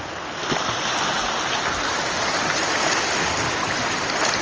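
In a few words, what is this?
sea waves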